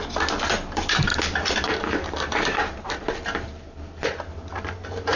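Hard plastic parts of a floating turtle basking platform clicking and knocking together as they are handled and its pylon legs are fitted into the base, with one sharp click about four seconds in.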